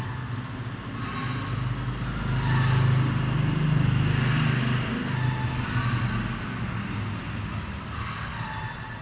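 Low rumble of a motor vehicle engine that swells to its loudest about three to four seconds in, then eases off.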